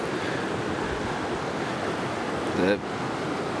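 Steady rushing noise, even and unbroken, with a short voiced sound just before the three-second mark.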